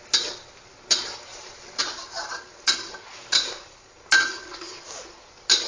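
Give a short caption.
Metal spatula scraping and knocking against a metal wok as chunks of eggplant are stirred in their cooking liquid, over a steady sizzle.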